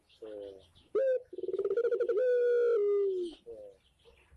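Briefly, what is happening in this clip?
Caged pale ringneck dove cooing.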